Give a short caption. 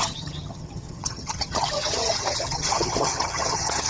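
Shallow muddy water splashing and sloshing irregularly around a man's legs as he wades, pushing a bamboo-framed fishing net through the water.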